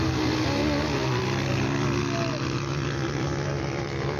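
Several motocross dirt bike engines revving as the riders race through the track, the pitch rising and falling as they work the throttle.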